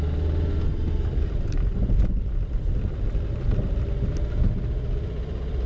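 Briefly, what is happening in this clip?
Car cabin while driving slowly over a rough road: a steady low rumble from the tyres and running gear, broken by irregular dull knocks from the rear suspension over bumps. The knocking is the rear-end noise that the mechanic puts down to worn rubber, a silent-bloc bushing, rather than metal on metal.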